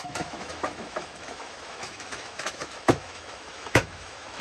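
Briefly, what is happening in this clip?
Chopping.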